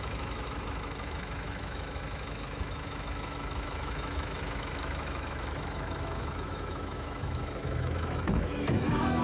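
Nissan Navara's 2.3 dCi four-cylinder turbodiesel idling steadily. Near the end, two sharp clacks as a front door is unlatched and opened.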